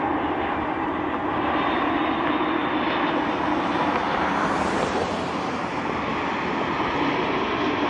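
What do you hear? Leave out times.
Boeing 737 MAX's CFM LEAP-1B turbofan engines on final approach, a loud, steady jet rumble and whine.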